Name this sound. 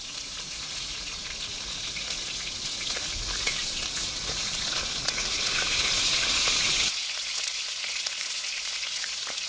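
knife chopping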